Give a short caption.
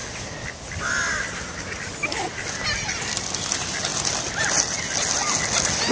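Gulls and mallard ducks calling together.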